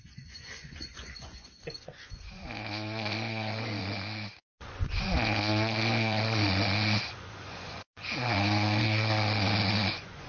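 French bulldog puppy snoring in its sleep: three long snores about two seconds each, starting about two seconds in, the second and third louder than the first.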